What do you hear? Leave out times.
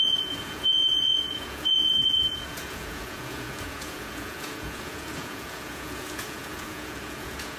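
Household smoke alarm set off by smoke from steak searing in a very hot cast-iron pan.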